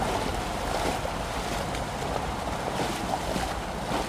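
Floodwater flowing and splashing over a street and sidewalk: a steady rush with several short, louder splashes.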